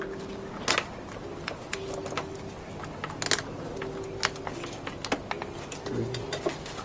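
Irregular light clicks and taps of the fuel injectors and fuel rail being handled and pressed into place on a Mini Cooper S R53 engine, with two sharper clicks about one second and three seconds in.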